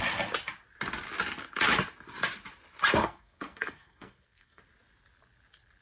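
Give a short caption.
Clear plastic blister packaging crackling and clicking in short irregular bursts as a figure is worked out of it. A brief pause follows.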